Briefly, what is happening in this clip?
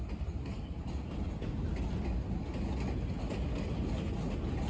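R46 subway train running on an elevated steel structure.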